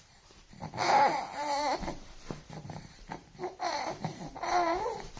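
Young infant cooing and babbling in two short bouts, one about a second in and another around four seconds in, the pitch wavering up and down.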